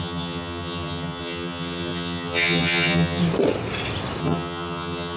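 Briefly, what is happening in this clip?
Steel wire bird-cage panels clinking and knocking as they are handled and fitted together.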